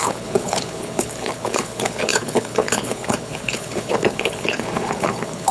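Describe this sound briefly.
Biting into and chewing a waffle pastry crusted with coarse zarame sugar, the sugar crystals crunching in many small sharp crackles between softer chewing.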